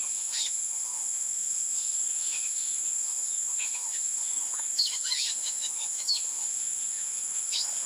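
Outdoor nature ambience: birds chirping in short calls over a steady, high-pitched insect trill.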